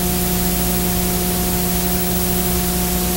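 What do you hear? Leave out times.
Steady electrical hum with an even hiss over it, unchanging: the noise floor of a videotape transfer playing a blank stretch with no programme sound.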